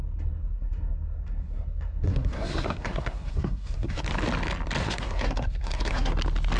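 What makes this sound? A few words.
food bag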